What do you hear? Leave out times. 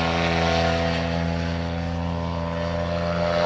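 Paramotor engine and propeller.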